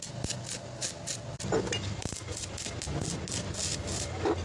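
Stick (arc) welding on a steel exhaust pipe: the electrode's arc crackling and sizzling in a dense, irregular stream, with a couple of sharper pops.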